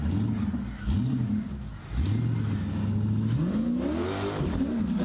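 Rock-crawling buggy's engine revved in short throttle blips, three in the first two seconds, then held at higher revs and pushed higher still about four seconds in, its pitch rising, as the buggy works up a rock ledge.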